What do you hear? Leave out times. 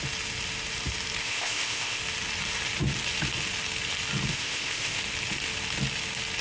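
Frozen chicken wings, rinsed and laid in a nonstick frying pan with no oil, sizzling steadily as they sear. A few soft low knocks come through the sizzle.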